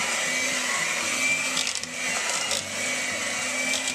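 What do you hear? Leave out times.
Electric hand mixer running steadily, its beaters churning thick mashed potatoes in a metal pot, with a steady motor whine.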